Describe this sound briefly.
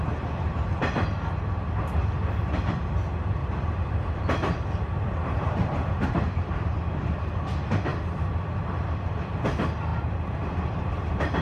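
Inside a KiHa 126 series diesel railcar under way: the steady drone of the diesel engine and wheels.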